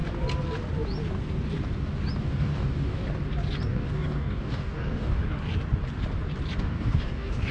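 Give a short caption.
Wind buffeting a handheld camera's microphone with an uneven low rumble while walking outdoors, with many short high chirps from small birds scattered throughout.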